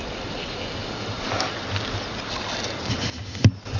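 Steady outdoor noise of lake water and wind, with a single short sharp knock about three and a half seconds in, inside a brief dip in the sound.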